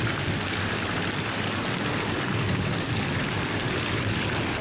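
Fountain water splashing into its basin: a steady, rain-like hiss that drops away suddenly near the end.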